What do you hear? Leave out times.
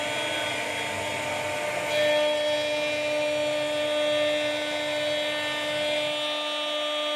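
CNC router spindle whining steadily as its bit carves into a wooden bed panel, over the rasp of the cut wood.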